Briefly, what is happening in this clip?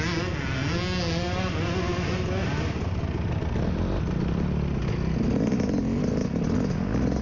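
Dirt bike engine running under the rider at trail speed.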